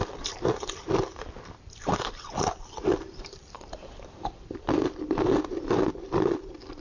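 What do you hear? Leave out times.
Ice cubes being bitten and chewed.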